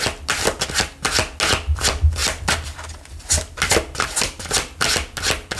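A deck of tarot cards being shuffled by hand: a quick, uneven run of short card slaps and flicks, several a second.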